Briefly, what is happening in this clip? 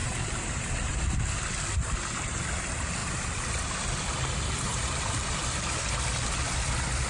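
Backyard koi pond's rock waterfall trickling and splashing steadily.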